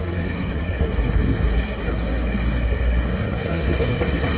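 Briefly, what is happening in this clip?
VIA Rail passenger train with stainless-steel cars rolling past at speed. The wheels clack over the rail joints and there is a thin, steady high-pitched wheel squeal.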